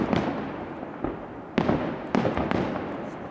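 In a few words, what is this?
fireworks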